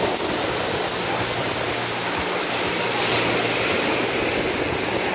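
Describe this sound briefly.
Steady wash of ocean surf on a sandy beach, mixed with wind.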